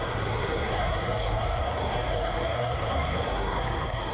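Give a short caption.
Steady engine and road noise heard from inside a moving vehicle on a wet highway, with a low rumble and a constant hum.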